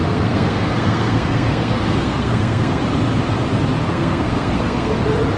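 Steady low rumble and hum of a railway platform beside a standing double-deck electric train, with no distinct events.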